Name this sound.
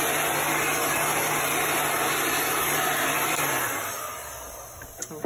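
heat gun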